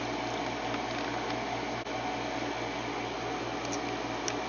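Steady room background noise: a low pulsing mechanical hum with hiss, like a running fan, and one faint click near the end.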